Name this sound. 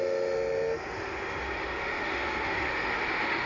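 truck horn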